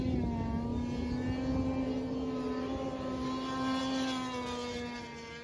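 Snowmobile engine at high revs as it races past, the pitch holding high and steady, then dropping slightly and fading near the end.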